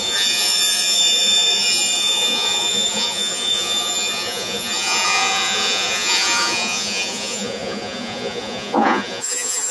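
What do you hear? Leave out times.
Ridgid table saw running with the dust collector on, ripping quarter-inch plywood underlayment into strips: a steady high whine with noise.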